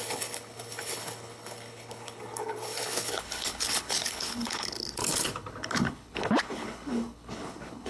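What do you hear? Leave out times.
Hands preparing food: packaging rustling and tearing, squishing and scraping, and irregular light clicks of utensils and containers.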